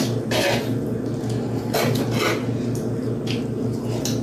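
Knife and fork cutting steak on a metal griddle pan: a few short scrapes of cutlery, the loudest about half a second in and two more around two seconds in, with light clicks near the end, over a steady low hum.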